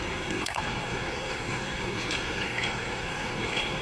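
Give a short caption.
Eggs cracked one after another by knocking them on the rim of a ceramic bowl: sharp short taps, a pair early on, a quick double click.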